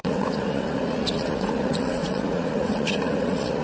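Murmur of a large stadium crowd during a tennis rally, with a few sharp racket-on-ball hits as the ball is struck back and forth.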